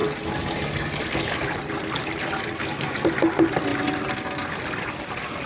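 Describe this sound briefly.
Milk pouring in several streams from cartons into a large aluminium pot, a steady trickling and splashing of liquid into liquid.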